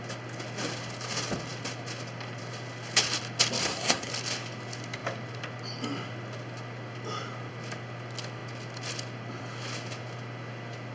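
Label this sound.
handling noise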